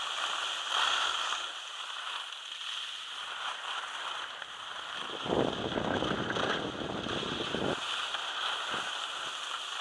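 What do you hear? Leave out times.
Skis hissing and scraping over hard-packed snow on a downhill run, swelling and fading as the skier turns.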